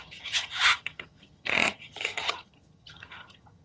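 Paper rustling and crinkling as the pages of a picture book are turned, in several short bursts.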